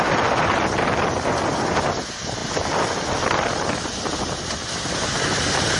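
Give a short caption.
Strong wind blowing over the microphone, with wind-driven ice sheets grinding and cracking as they are pushed up over a retaining wall.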